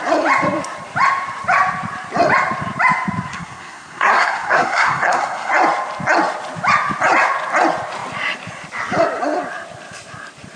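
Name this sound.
dog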